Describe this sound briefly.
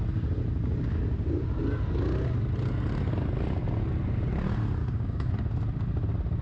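Quad bike (ATV) engine running steadily at cruising speed on a dirt track, with a steady whine over the low engine note and the machine rattling over the bumps.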